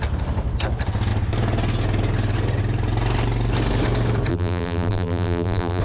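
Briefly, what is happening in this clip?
Winged 360 sprint car's V8 engine running steadily at low revs as the car rolls around the dirt track, heard close up from the cockpit.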